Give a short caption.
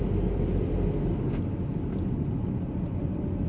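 A car driving at road speed: steady engine and tyre noise.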